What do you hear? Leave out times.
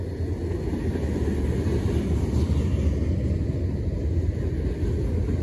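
CSX train rolling past.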